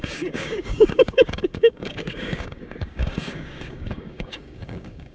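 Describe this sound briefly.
A hooked giant snakehead (toman) being reeled up beside the boat on a baitcasting outfit.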